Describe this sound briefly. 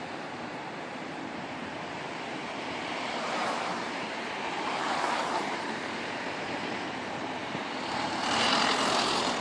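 Road traffic: cars and trucks passing on a multi-lane road.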